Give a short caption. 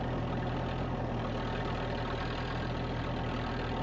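Engine of forest railway locomotive No. 132 running steadily, heard close up from its bonnet.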